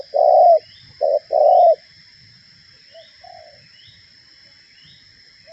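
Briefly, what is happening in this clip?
Spotted doves cooing.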